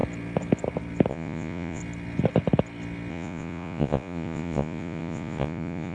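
Steady low drone of a distant Sokol helicopter, with irregular sharp clicks scattered through it, most of them in a cluster about midway.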